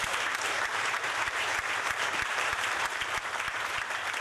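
A room full of people applauding, many hands clapping in a steady, dense patter.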